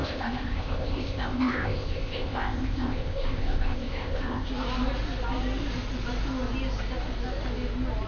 dresden, prager str, russian women in an american fast food restaurant
a group of russian women meeting and talking after shopping in an american fast food restaurant
soundmap d: social ambiences/ listen to the people - in & outdoor nearfield recordings
17 June, 12:17